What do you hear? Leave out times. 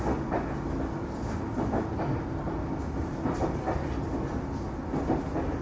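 Inside a Yahiko Line train running at speed: a steady rumble from the running gear, with the wheels clicking over rail joints again and again.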